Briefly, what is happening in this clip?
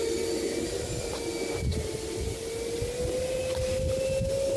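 Electric ducted-fan motor of an E-flite FJ-2 Fury RC jet whining through its takeoff run.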